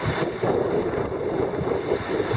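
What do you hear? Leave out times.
Dump truck's International DT530 8.7 L inline-six diesel idling steadily while the raised dump bed is lowered.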